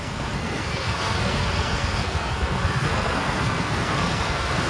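Steady wind buffeting the microphone: a continuous rushing noise with a heavy low rumble and no separate events.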